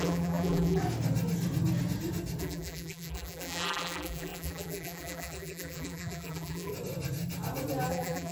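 Pencil scratching and rubbing on paper as hair is shaded in with short strokes, with a louder scrubbing stroke about three and a half seconds in.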